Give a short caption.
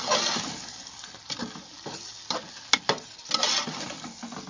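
Scattered clicks and knocks with short scraping, rustling bursts, like things being handled or stirred.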